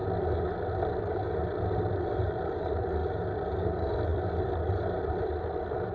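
Steady wind rush and low road rumble on a handlebar-mounted camera's microphone as a road bike rides along at speed.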